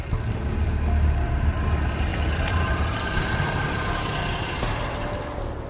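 A small hatchback car drives up and pulls to a stop. Its engine is loudest about a second in, then runs steadily at idle. A single sharp knock comes near the end.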